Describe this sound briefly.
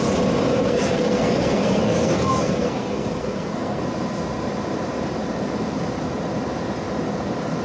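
Heavy asphalt-paving machinery running steadily: a continuous diesel and hydraulic drone with a faint high whine.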